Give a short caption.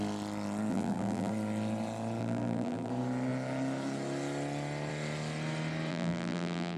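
Škoda Favorit race car's four-cylinder engine revving hard as it accelerates up a hill-climb course, its pitch climbing and dropping with each gear change.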